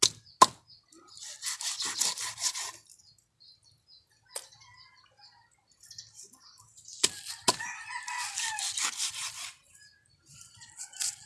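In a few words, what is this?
knife chopping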